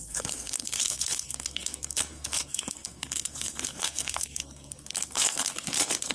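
Foil wrapper of a trading-card pack crinkling and tearing as it is handled and opened, in a run of crackles that grows loudest near the end.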